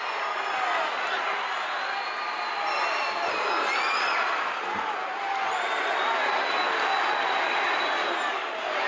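Wrestling arena crowd cheering and yelling, a steady din of many voices with a few shouts standing out, swelling slightly midway.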